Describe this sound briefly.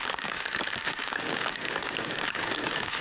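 Steady rain falling, a dense patter of small drops with no letup.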